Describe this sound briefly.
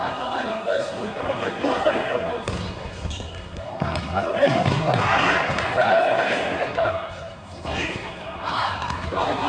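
Futsal players calling and shouting to each other in an echoing sports hall, with repeated thuds of the ball being kicked and bouncing on the wooden court.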